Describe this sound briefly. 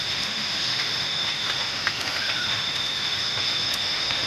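Wood campfire crackling and hissing, with small scattered pops, over a steady high-pitched chirring of night insects.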